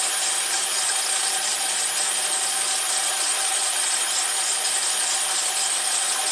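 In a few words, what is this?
metal lathe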